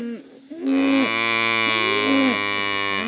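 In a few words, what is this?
farm animals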